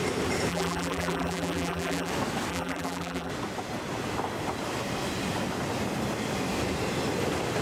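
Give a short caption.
A CN freight train passing.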